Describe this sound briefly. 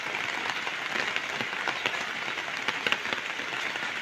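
Heavy rain falling steadily on leaves and ground, an even hiss with scattered sharper drop hits.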